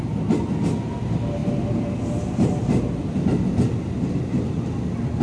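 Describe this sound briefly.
JR 281 series Haruka limited express train pulling out past on the platform: a steady low rumble, with the wheels clicking over rail joints in pairs a few times as the bogies pass.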